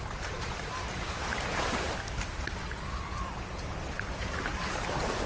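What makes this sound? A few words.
waves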